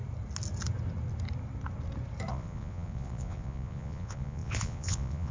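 Ring-necked parakeet biting into a green chilli: scattered sharp, crisp crunches of the beak cutting the pod, loudest as a close pair near the end, over a steady low hum.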